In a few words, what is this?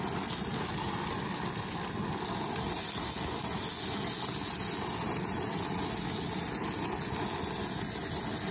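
grilling food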